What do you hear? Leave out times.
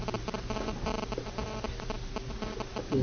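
A pause in a man's speech.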